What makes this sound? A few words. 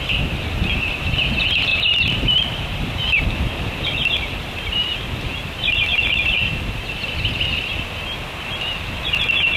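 animal call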